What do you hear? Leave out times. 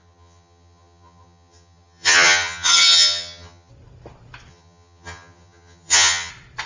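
High-heeled sandals stamping on a model Chrysler 300B car on a concrete floor: a long, uneven series of sharp cracks and clatters as the body gives way and parts snap off.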